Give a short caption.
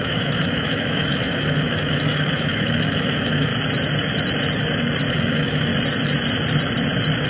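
Glassblowing bench torch burning steadily with a large flame: an even rushing hiss with a faint low hum under it, as clear glass coiled over the colour is melted in.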